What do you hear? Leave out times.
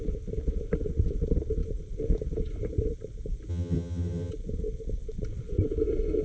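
Muffled underwater noise picked up by a diver's camera, a steady low rush of water broken by a few louder bursts of water and scraping noise.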